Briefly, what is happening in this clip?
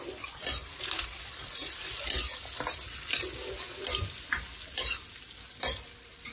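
A spoon or ladle knocking and scraping against a pan as a spice tempering is stirred.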